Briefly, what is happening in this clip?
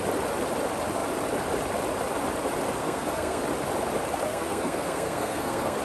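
A stream of water flowing over and between rocks, a steady, even babble.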